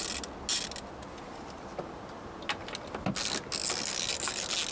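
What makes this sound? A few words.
ratchet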